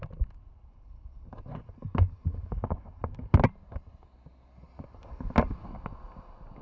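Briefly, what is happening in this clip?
An umbrella canopy held close to the microphone, buffeted by wind and rain, making irregular sharp pops and knocks over a low rustle.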